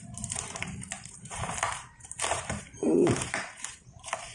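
Crispy deep-fried native chicken being torn apart by hand and eaten, giving irregular crackles of the fried skin and chewing close to the microphone. A short murmur from the eater comes about three seconds in.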